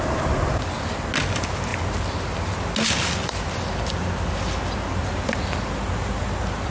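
Four sharp knocks or strikes at uneven intervals, the second one the loudest, over a steady low background hum.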